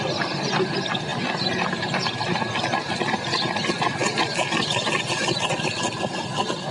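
Running footsteps of several people on packed dirt: quick, faint slaps that grow louder and come thick and fast as the runners pass close, about three and a half to five and a half seconds in.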